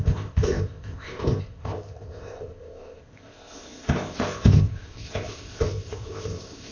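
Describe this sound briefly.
Dishes being washed by hand in a stainless steel sink.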